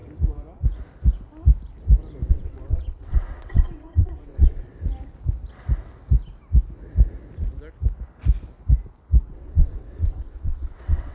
Sound effects > Human sounds and actions
Fast heartbeats after 3000m run
just put my phone on my chest after having ran 3000 meters (i am very out of shape so it took long lol) i was outside and not alone, so theres a bit of background noise